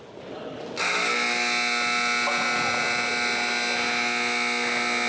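Gym scoreboard horn sounding one long, loud, steady blast that starts suddenly about half a second in and holds for about five seconds; near the game's end this is the final buzzer.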